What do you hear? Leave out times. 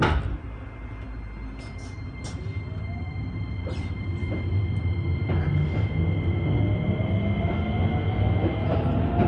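Keisei 3000-series electric train pulling away from a station, heard inside the car.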